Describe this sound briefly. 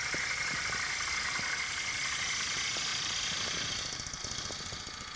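A bowl gouge cutting into the outside of a spinning Bradford pear bowl on a wood lathe makes a loud, steady hiss as shavings peel off.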